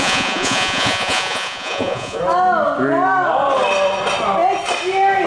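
A 303 lb loaded barbell with rubber bumper plates bouncing on a lifting platform after being dropped from overhead, several clanking impacts in the first second and a half that die away. Then loud voices shouting from about two seconds in, and again near the end.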